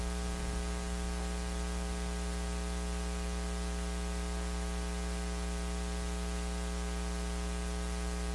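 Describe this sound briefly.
Steady electrical mains hum with a buzzy stack of overtones over a constant hiss.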